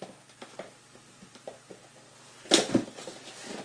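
A cardboard box being handled and turned over, with faint scrapes and light taps, then a louder knock a little under three seconds in.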